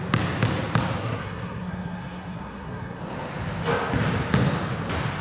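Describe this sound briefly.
Basketball bouncing on a hardwood gym floor.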